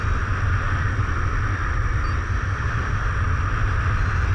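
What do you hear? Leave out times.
Wind rushing over the camera microphone in paraglider flight: a steady, buffeting low rumble with an airy hiss on top.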